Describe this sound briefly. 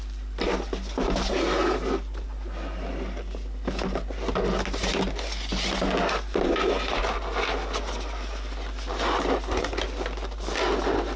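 Cardboard product box being handled and opened by hand: irregular rustling, scraping and crinkling of card and plastic packaging, with scattered sharper clicks and taps.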